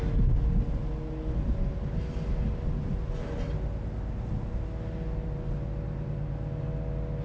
Wasted GTA
‘‘And because the character is always middle aged, it’s referring to the life that could have been and now stops to exist. So, it doesn’t necessary reflect on the life that existed but to the life that could have existed but now will never exist.’’
6 November, 12:36